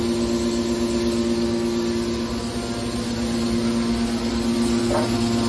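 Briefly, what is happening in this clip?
Steady hum of a hydraulic metal baler's electric motors and hydraulic pumps running.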